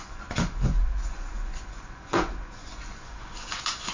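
A few faint taps and clicks of trading cards being handled and laid down on a tabletop, the sharpest a little over two seconds in.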